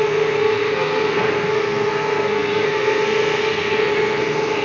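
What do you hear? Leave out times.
Electrical switchgear and control-cabinet equipment running with a steady, loud hum and a constant mid-pitched whine, its level unchanging throughout.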